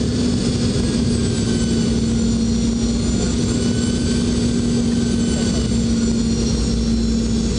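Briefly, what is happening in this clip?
Cabin noise of a Boeing 717-200 on final approach, heard beside its rear-mounted Rolls-Royce BR715 turbofan: a loud, steady drone with a deep rumble and a low hum. Over it runs a high fan whine that drifts slowly up and down in pitch as the engine thrust is adjusted.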